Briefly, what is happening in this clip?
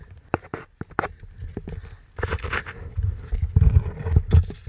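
Irregular footsteps of riding boots scuffing and crunching over rock and dry leaves on a steep climb, with the dirt bike's engine silent.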